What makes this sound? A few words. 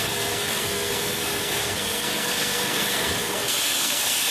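water spray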